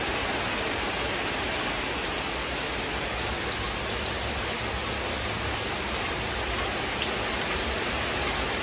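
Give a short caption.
Steady rain falling, a continuous hiss with a few sharp drip ticks now and then.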